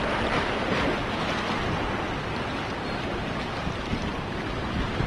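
Steady wash of rough, storm-driven water and breaking surf, with wind buffeting the microphone.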